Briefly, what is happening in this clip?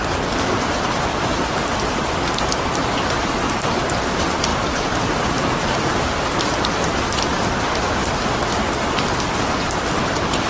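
Steady rain falling, with scattered sharp drop ticks throughout.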